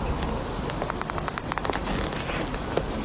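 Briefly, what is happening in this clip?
Hands pushing a Vittoria Zaffiro bicycle tyre's bead back onto the rim.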